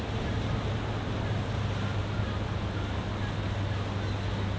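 Small motorboat running under way: its engine gives a steady low hum under the rush of water from the bow wake.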